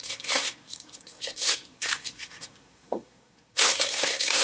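Styrofoam packing end caps being pulled off a small computer wrapped in a clear plastic bag, heard as a series of short scrapes and crinkles. Near the end comes a louder, continuous crinkling of the plastic bag.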